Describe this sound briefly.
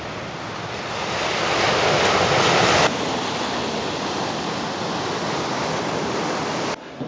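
Ocean surf washing onto a sandy beach.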